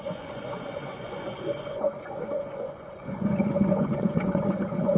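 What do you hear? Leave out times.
Scuba diver breathing through a regulator underwater.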